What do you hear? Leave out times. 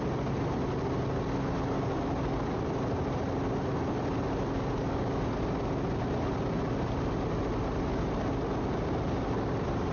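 Robinson R44 helicopter heard from inside the cabin: the steady drone of its piston engine and rotors over a hiss.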